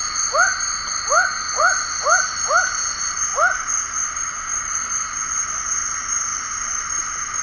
Frog Forest
This was recorded in 2009 in a forest near Mulu in Sarawak, Malaysia on the island often referred to as Borneo.
Ambience, Borneo, Forest, Frogs, Insects, Malaysia, Mulu, Night, Rain, Tropical